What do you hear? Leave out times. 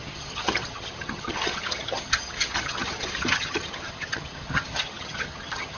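Water splashing and sloshing in a plastic paddling pool as a dog wades in it and pushes a boomerball about, with short irregular splashes throughout.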